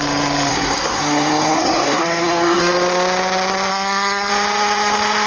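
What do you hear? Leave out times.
Racing kart engine heard on board at racing speed, its note climbing steadily along the straights and dropping sharply several times as the kart slows for corners.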